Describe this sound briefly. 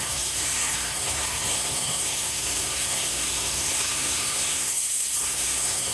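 Air-fed cavity-wax spray gun with a flexible probe, spraying wax inside a chassis rail.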